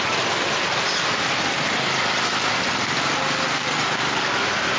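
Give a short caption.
Busy street-market ambience.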